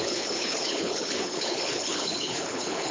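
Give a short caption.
Draft horse teams pulling wagons past: hoofbeats in the sand, harness chains and metal fittings jingling, and wagon wheels rattling.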